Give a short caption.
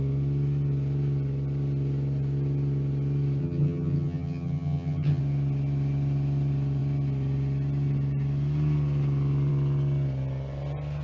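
Single-turbo Nissan VQ35DE 3.5-litre V6 of an Infiniti G35 idling steadily.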